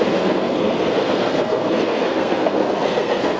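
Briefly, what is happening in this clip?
Freight train cars rolling past close by at speed: a steady loud rumble of steel wheels on rail with continual clickety-clack over the rail joints.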